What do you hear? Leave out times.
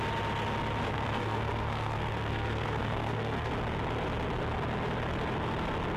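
Outboard motor running under way, heard close at the lower unit under a loud, steady rush of spraying water.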